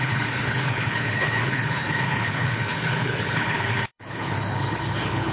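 Mustard-oil expeller and mill machinery running: a loud, steady mechanical drone with a deep hum and a thin whine over it. It breaks off abruptly for an instant about four seconds in, then runs on.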